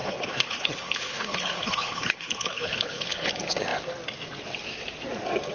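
Soundtrack of underwater reef footage heard over a room's speakers: continuous crackling and bubbling water.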